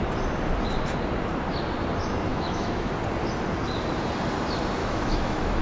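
Outdoor ambience: a steady rushing noise with small birds chirping high and briefly now and then.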